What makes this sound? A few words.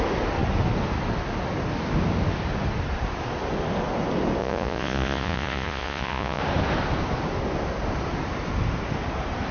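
surf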